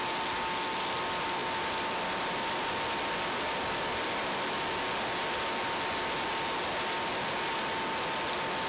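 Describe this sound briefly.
The 330 W electric motor and propeller of an RC flying wing running in flight, heard from an onboard camera: a steady whine over a dense rush of wind and prop noise.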